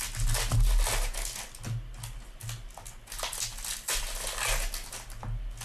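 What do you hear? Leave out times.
Foil Upper Deck hockey card packs crinkling and tearing as they are opened and handled by hand, in irregular bursts of crackle.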